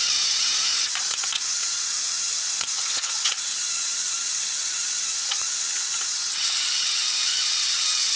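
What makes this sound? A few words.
gas torch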